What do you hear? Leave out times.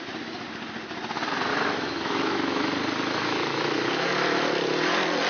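Dirt bike engines running.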